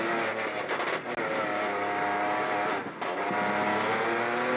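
Rally car engine at high revs, heard from inside the cabin while racing on a stage. The revs hold steady, drop briefly about three seconds in, then climb again.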